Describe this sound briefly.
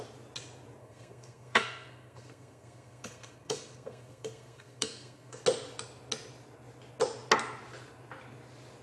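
Irregular knocks and clatter of a handled wooden rolling pin and its metal frame against a marble countertop as dough is rolled and pressed, a few knocks much louder than the rest, over a steady low hum.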